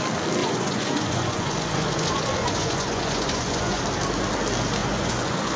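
Steady rain falling, an even patter that neither rises nor stops.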